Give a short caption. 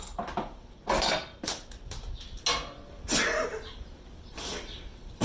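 Ratchet wrench straining on a seized, rusted exhaust-flange bolt under a C5 Corvette, a bolt that ends up sheared off, with a short strained grunt.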